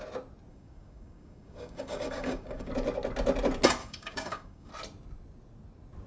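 A cross-lock rake being worked in a short-cylinder cross lock's keyway: rapid scraping and rasping strokes for about three seconds. A sharp click comes about three and a half seconds in and another shortly after, as the cam lock turns and the safe opens.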